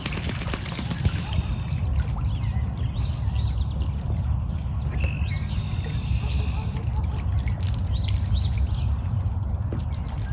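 Ducks splashing and dabbling in water in a plastic kiddie pool, busiest in the first couple of seconds, over a steady low rumble. Short high calls come and go in the background.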